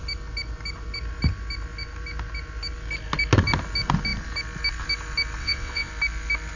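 Inficon D-TEK Stratus refrigerant leak detector beeping steadily, about three short beeps a second, while it reads around 22 ppm with no leak present: a false detection from a sensor that will not zero. A few knocks about halfway as the detector is set down on a metal bench.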